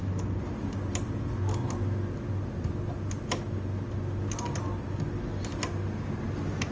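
Irregular light clicks from the side push-buttons of a Soviet Elektronika 7-06M LED wall clock being pressed by hand, over a steady low hum.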